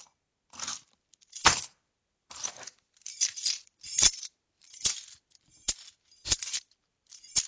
metal keys
A bunch of keys, with some big iron ones included, being grabbed and thrown on a counter. First plain counter and then with a newspaper in between.